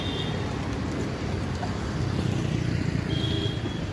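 Steady street traffic noise from passing vehicles, with short high-pitched beeps at the start and twice near the end.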